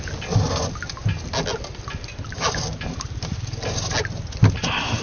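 A large baung catfish in a wire-mesh fish trap making short, scattered creaking grunts, the sound bagrid catfish make by rubbing their pectoral spines when caught and handled.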